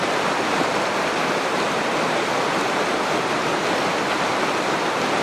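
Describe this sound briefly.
Rushing water of a mountain stream and waterfall, a steady even rush with no other sounds.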